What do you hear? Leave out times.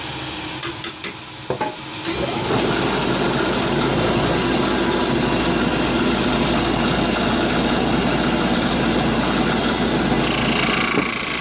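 Wood lathe running with a steady motor hum while a hand-held turning tool cuts the face of a spinning wooden disc, a rasping, hissing scrape that grows louder in long stretches as shavings fly off.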